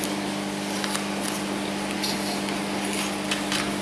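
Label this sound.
masking tape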